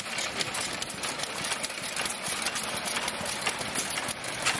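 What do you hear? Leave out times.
Several antique hit-and-miss stationary gas engines running together, making a dense, steady run of quick strokes.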